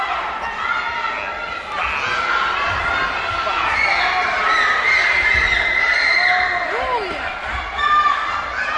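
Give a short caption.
Many overlapping voices talking and calling out across a large sports hall, with a few dull low thuds.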